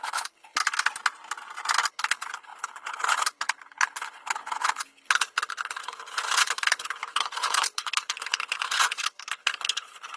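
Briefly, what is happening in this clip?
Hand screwdriver backing screws out of the plastic bottom case of a Casio CTK-541 keyboard.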